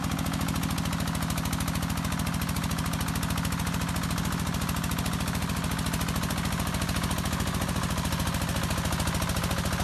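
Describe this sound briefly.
Single-cylinder diesel engine of a công nông, a two-wheel-tractor log hauler, running under load with a fast, even chugging beat.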